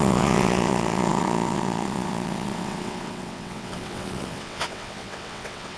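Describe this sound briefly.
A motor vehicle's engine passing by.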